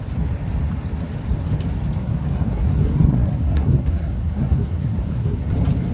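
Thunderstorm: a low rumble of thunder that swells about two and a half seconds in and then eases, over a steady low din, with scattered raindrop ticks.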